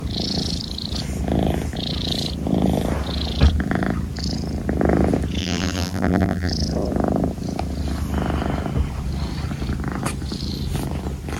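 Long-haired tortoiseshell cat purring steadily while being stroked, the purr swelling and fading about once a second. One short tap is heard about three and a half seconds in.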